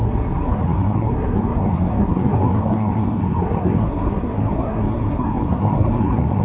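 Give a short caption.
Fiat Toro's 2.0 four-cylinder turbodiesel heard from inside the cab.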